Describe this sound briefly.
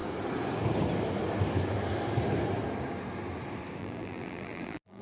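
Trams running on street track: wheels rumbling on the rails with a low motor hum, swelling as each tram passes close.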